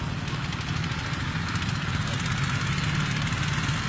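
Small motorcycle engine running steadily at idle, a low, fast-pulsing putter.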